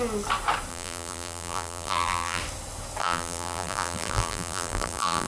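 A few scattered knocks and clicks, the loudest about three and five seconds in, with a short falling sound near the start and a brief hiss about two seconds in.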